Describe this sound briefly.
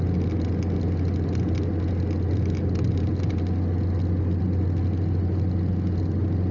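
Steady in-cabin noise of a car cruising at highway speed: tyre, road and engine noise with a constant low hum.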